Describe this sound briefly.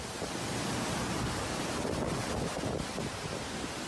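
Typhoon-force wind and heavy rain, a loud, even rushing noise that swells and falls with the gusts and buffets the microphone.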